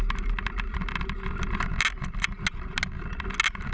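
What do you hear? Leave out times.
Steady rumble and rattle of a dog-pulled wheeled rig running fast over a rough dirt trail, heard through an action camera clamped to its handlebars, with many small knocks and clicks throughout.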